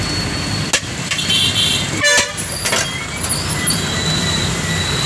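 Steady street traffic noise at a roadside food stall. A short horn toot comes about two seconds in, along with a few sharp clicks.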